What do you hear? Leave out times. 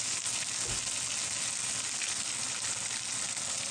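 Bacon sizzling and crackling in hot grease in a cast-iron skillet, easing slightly over time.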